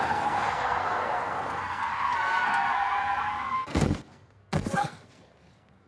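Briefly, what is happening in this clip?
BMW M5's tyres squealing as the car slides in a long skid.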